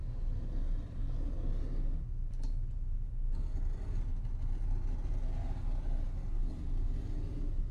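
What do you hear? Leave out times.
A steady low rumble runs throughout.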